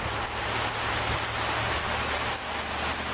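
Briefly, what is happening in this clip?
Heavy rain pouring down in a storm: a steady, even hiss of downpour.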